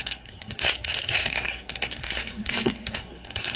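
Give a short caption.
Plastic 3x3 Rubik's cube being turned rapidly by hand, a continuous stream of clicking and rattling as its layers snap round.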